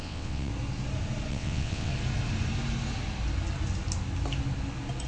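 Steady low background rumble, with a few faint light ticks about four seconds in, while salt is rubbed by hand into a raw fish's skin.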